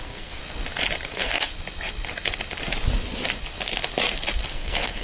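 Butter paper and carbon paper crinkling and rustling under the hands as they are smoothed and pinned onto cloth, in a string of short, uneven crackles from about a second in.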